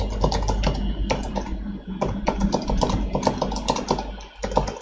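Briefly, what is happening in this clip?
Typing on a computer keyboard: quick, irregular runs of keystrokes with short pauses between words and phrases, over a steady low hum.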